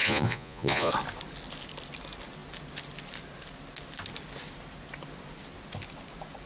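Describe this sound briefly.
Light metallic clinks and ticks of treble hooks and split rings on a small jointed crankbait lure as it is handled in the fingers.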